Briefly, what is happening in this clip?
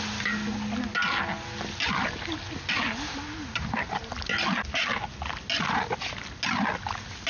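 Metal ladle stirring beef curry in a large metal wok, scraping the pan in quick, irregular strokes over a light sizzle of frying.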